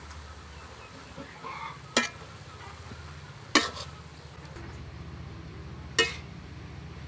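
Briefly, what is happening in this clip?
Noodles stir-frying in a wok with a steady sizzle, and a metal utensil now and then clanking and scraping against the pan.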